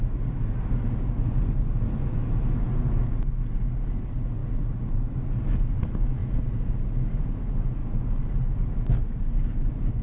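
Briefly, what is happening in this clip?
Abarth 500's turbocharged four-cylinder engine running hard, heard inside the cabin, its pitch rising and falling as the car is driven through bends, with road noise underneath.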